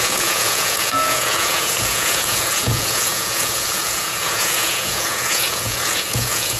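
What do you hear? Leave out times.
Sliced onions frying in an enamelled cast-iron pot.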